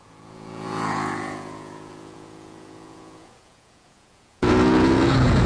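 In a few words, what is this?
motorcycle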